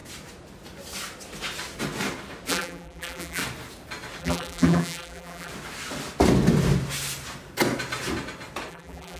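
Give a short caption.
Unpacking noise: cardboard and foam packing rustling and knocking as an aluminium rail assembly in foam end blocks is lifted out of its shipping box and laid on a table.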